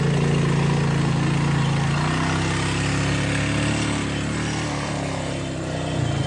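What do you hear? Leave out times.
Engine of the Honda ride-on machine running steadily while it drives through a muddy puddle.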